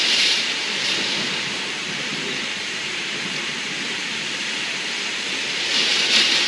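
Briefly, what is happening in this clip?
Heavy wind-driven downburst rain beating against window glass.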